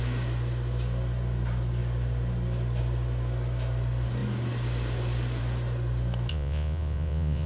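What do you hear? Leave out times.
Commercial dish machine running its wash cycle: a loud, steady low hum.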